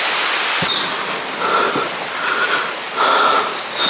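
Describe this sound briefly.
Steady hiss of rain in the forest, with scattered drop ticks.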